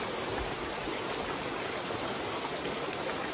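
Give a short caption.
Shallow river running fast over rocks: a steady rushing of water.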